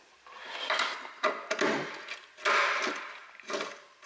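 Handling of a thick rubber hose and its metal end fitting against a finned cooler: several short clinks and knocks, the loudest a little past the middle, with rubbing between them.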